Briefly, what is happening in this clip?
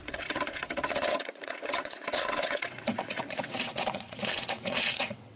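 Hands squeezing and kneading a crunchy green slime: dense, fast crackling.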